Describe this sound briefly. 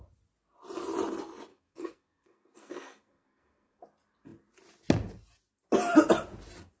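A man coughing and clearing his throat in a string of short fits.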